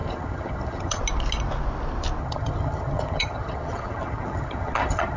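Chopsticks clicking against a small glass bowl while eating: a few light, scattered clinks, with a louder one about four and a half seconds in.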